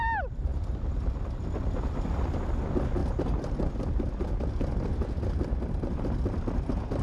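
Summer luge sled running fast down a stainless-steel trough track: a steady rumble of the sled on the metal channel, with wind buffeting the camera microphone and small rattles throughout. A high-pitched squeal fades out about half a second in.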